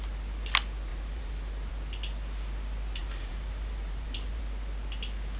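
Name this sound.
computer mouse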